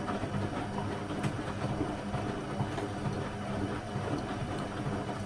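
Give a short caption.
Hoover Zodiac 12 front-loading washing machine in its rinse stage, the drum tumbling the wash with a steady motor hum and scattered light clicks.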